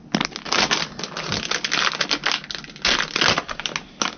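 Plastic bag of soft-plastic fishing worms crinkling as it is handled, in a run of sharp crackles that are loudest about three seconds in, with a short pause near the end.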